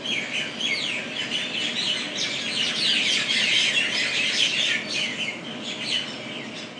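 Dawn chorus of many small birds chirping together, quick high calls overlapping densely. It cuts off suddenly near the end.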